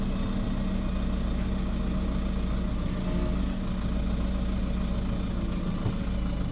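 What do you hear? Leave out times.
Fendt 312 tractor engine running steadily, heard from inside the closed cab.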